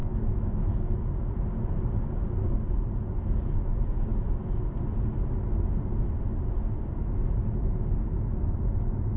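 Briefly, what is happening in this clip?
A car driving along a road.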